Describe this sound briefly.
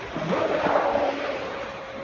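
Pro Boat Blackjack 24 RC catamaran's brushless electric motor whining as the boat speeds past close by, with the hiss of its spray.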